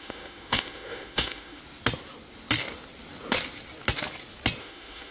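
A series of about nine sharp chops, roughly one every two-thirds of a second: a blade cutting open a young jelly coconut for drinking.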